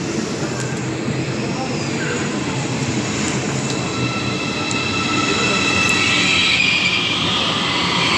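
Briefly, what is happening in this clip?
ICE 4 high-speed train heard from inside a passenger car as it runs.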